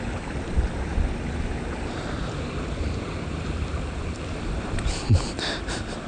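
Wind rumbling on the microphone, uneven and low. About four and a half seconds in come a few faint clicks and one short, louder low sound.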